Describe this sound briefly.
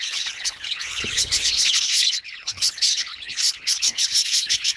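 A flock of budgerigars chattering and chirping together in a dense, rapid warble, louder in stretches.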